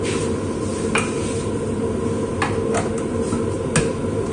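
A few light clicks and taps from handling a glass-jug countertop blender, the sharpest about four seconds in as the jug is seated on its base, over a steady low hum.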